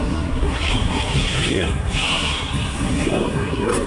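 Indistinct voices talking, with a steady low background rumble.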